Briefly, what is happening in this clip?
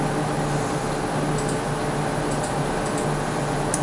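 Steady hum and hiss, with several fixed tones in the hum, and a few faint, short high ticks scattered through it.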